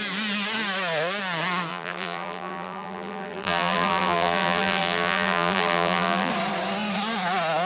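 Motocross dirt bike engines revving up and down as the throttle opens and closes. The sound drops back briefly, then cuts sharply back to full level about three and a half seconds in.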